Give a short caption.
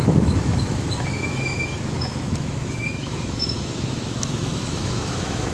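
Motorcycle running while being ridden, its engine mixed with wind and road noise.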